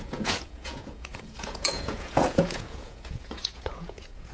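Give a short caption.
Cloth being handled on a table: a string of short rustles and soft knocks as the pashmina fabric is shifted and smoothed out for measuring.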